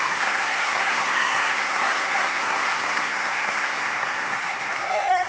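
Audience applauding steadily, easing off near the end.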